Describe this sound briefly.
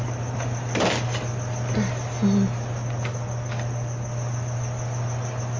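Paper card being peeled off a sticky Cricut cutting mat and handled.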